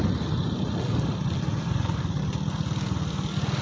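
Small motorcycle engine running steadily while the bike rides along a dirt track.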